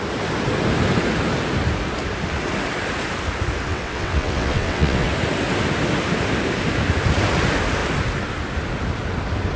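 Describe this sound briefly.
Small lake waves breaking and washing up a sand beach.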